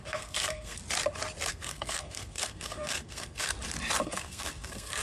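Wooden spoon stirring and scraping scrambled eggs in a non-stick frying pan over a wood fire, with seasoning shaken from a bottle into the pan. It makes a quick run of clicks and scrapes, about five a second, over a light sizzle.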